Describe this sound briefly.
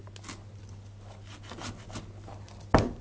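Large kitchen knife cutting through a raw butternut squash on a wooden cutting board: scraping as the blade works through the hard flesh, broken by a series of cracks and knocks.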